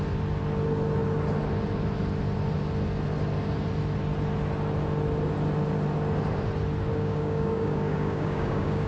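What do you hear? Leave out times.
Outboard motor of a small aluminium boat running steadily at cruising speed, an even drone with no change in pitch, with water rushing along the hull.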